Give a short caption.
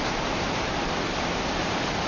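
Waterfall and fast-flowing river water rushing steadily.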